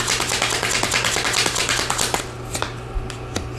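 Tarot deck being shuffled in the hands: a fast, even run of card clicks, about ten a second, that stops a little before two and a half seconds in, followed by a few single clicks as cards are handled.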